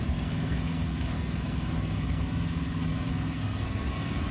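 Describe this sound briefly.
Engines of lifted mud trucks on tractor tires running loudly and steadily, a deep rumble.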